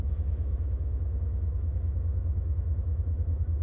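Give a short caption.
Freight train's diesel locomotives rumbling steadily: a deep, even rumble with a faint steady hum above it.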